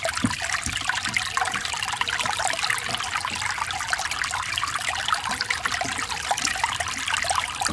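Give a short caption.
Small brook babbling and trickling over stones, a steady, flickering rush of water.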